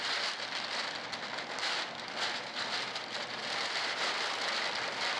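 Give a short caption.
Clear plastic bag film being handled and pulled around: a continuous loud crinkling and crackling with no pauses.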